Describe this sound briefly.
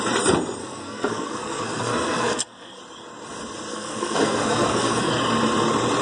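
Automated side-loader recycling truck running close by, its engine working as the hydraulic arm lifts and empties wheeled carts.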